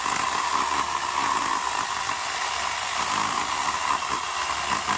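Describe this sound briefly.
Black+Decker CS1518 corded electric chainsaw, its 15-amp motor running at full speed with the chain cutting through a thick tree limb: a steady, high motor whine under load, unbroken for the whole cut.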